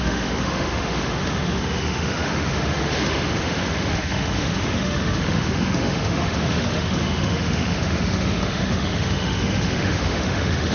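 Steady low drone of background machinery in a vehicle service bay, running evenly with no breaks.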